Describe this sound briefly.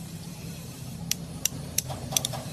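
Hand hammer striking a steel pin held against the steel body of a hydraulic breaker hammer.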